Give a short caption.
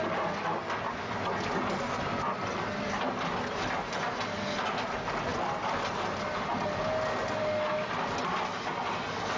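John Deere 690 excavator running, heard from inside the cab, as its bucket digs and scrapes through clay and gravel with a steady crunching and scraping. A thin whine comes and goes several times.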